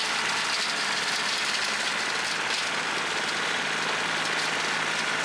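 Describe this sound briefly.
John Deere 790 compact tractor's three-cylinder diesel running steadily, driving a Bush Hog BH215 rotary cutter, with a steady whine over the engine.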